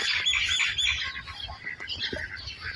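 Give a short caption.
Many small birds chirping and twittering.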